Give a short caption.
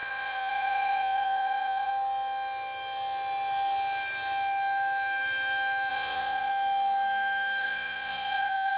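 Federal Signal 2001-SRNB electromechanical warning siren sounding its steady alert signal, one unwavering pitch with harmonics above it. The horn rotates, so the loudness swells and dips slightly.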